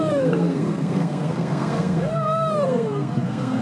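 Dirt-track race cars' engines running steadily in the background, with a person's voice calling out twice over them, each a long call that rises and then falls.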